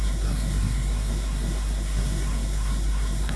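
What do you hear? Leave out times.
Steady electrical mains hum with a ladder of overtones, fairly loud and unchanging.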